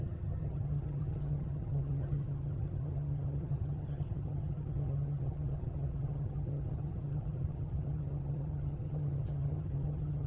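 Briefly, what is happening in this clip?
Tram running, heard from inside the passenger car: a steady low rumble of motors and wheels on the rails, with a few faint clicks.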